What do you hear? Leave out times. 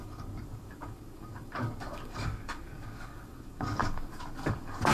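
Hands handling the Amstrad PCW 9256's metal shield plate, ribbon cable and wiring in its opened plastic case: scattered clicks, knocks and rustling.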